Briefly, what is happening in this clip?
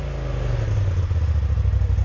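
A 2020 Polaris RZR XP4 Turbo's turbocharged parallel-twin engine, on its stock exhaust, is cold-started.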